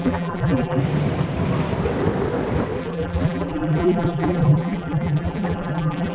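Disco Train fairground ride running at speed, heard from a seat on board: a loud, steady rumble and rattle of the cars on the track.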